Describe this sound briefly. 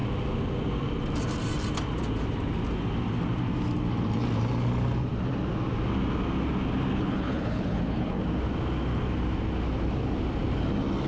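Small motorcycle engine, the Honda TMX125 single-cylinder four-stroke, running steadily as the bike is ridden.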